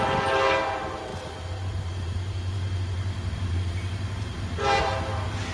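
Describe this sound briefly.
CSX SD40-2 locomotive's multi-note air horn sounding.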